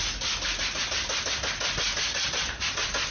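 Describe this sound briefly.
Hands rubbing and working rapidly through a man's hair and over his scalp during a head massage.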